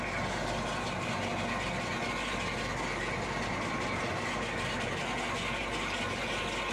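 Homogenizing and emulsification mixer running with its stirrer and homogenizer on: a steady, loud machine hum with a high whir over it.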